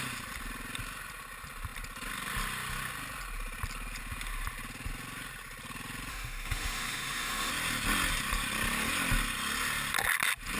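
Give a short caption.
KTM enduro dirt bike engine running on a forest trail, its pitch rising and falling as the throttle is worked at low speed, with the bike clattering over rough ground.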